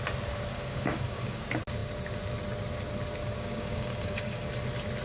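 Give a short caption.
Minced beef sizzling as it fries in a non-stick pan, stirred with a wooden spoon that scrapes and clicks against the pan.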